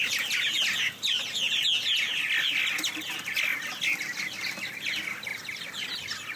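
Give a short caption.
A flock of purple martins calling in flight.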